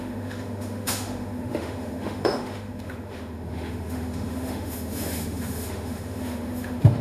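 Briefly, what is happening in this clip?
A man chewing a bite of unripe apricot.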